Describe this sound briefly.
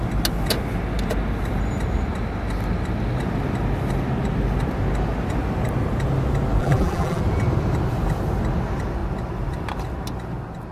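Road and engine noise inside a moving car: a steady low rumble.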